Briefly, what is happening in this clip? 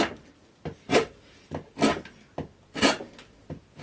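Hand gouge cutting into a spruce cello top while roughing out the arching.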